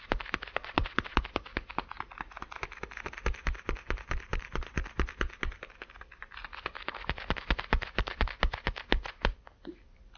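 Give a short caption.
Black leather gloves creaking and crackling as they are flexed and rubbed right beside a binaural dummy-head microphone.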